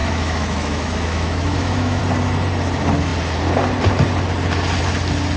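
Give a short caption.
Komatsu PC450LC hydraulic excavator's diesel engine running steadily under working load, its tone easing and strengthening as it digs.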